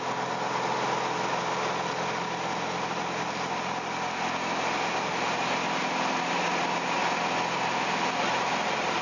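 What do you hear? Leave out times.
Single-engine Piper's piston engine and propeller heard from inside the cockpit.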